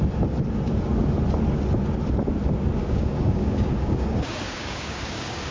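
Wind buffeting the microphone as a heavy low rumble, from riding in the open bed of a moving pickup truck. About four seconds in, it cuts off abruptly to a quieter, even hiss.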